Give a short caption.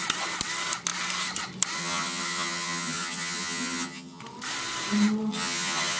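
Kärcher K2 electric pressure washer running, its motor and pump whirring under the hiss of the water jet spraying into a car's wheel arch. The spray hiss breaks off briefly a few times.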